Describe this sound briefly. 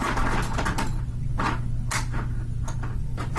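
Colouring supplies being rummaged through by hand: a run of irregular clicks and light rattles.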